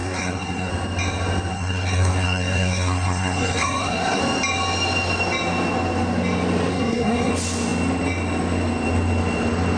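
Diesel locomotive pulling a commuter train into a station platform and passing close, its engine running under a high, steady squeal from the wheels and brakes, getting louder as it comes alongside. Through the first half, a short ringing tone repeats about every three-quarters of a second.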